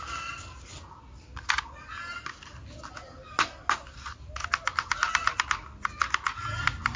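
Plastic toy pistol clicking as its mechanism is worked by hand: two sharp clicks about three and a half seconds in, then a quick run of lighter clicks lasting about two seconds.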